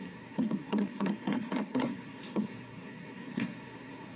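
A run of about ten short, sharp taps and knocks, quick and close together in the first two seconds, then a few spaced ones.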